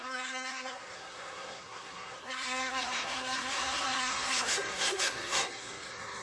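Lorry air horns sounding in held notes, with several loud crackles about four and a half to five and a half seconds in, then the steady rumble of a lorry engine going past.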